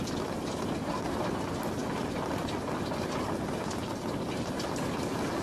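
Steady heavy rain: an even, low rushing hiss with many small drop ticks scattered through it.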